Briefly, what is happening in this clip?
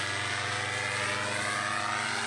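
Paramotor (powered paraglider) engine and propeller running at low power with some clicking and rustle.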